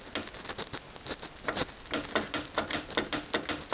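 A run of quick, irregular light clicks and taps, several a second and uneven in strength.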